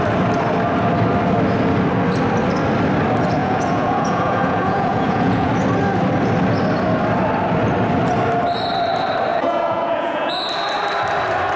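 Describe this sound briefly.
Live basketball game sound in a large gym: the ball bouncing on the hardwood floor under a steady mix of players' and spectators' voices.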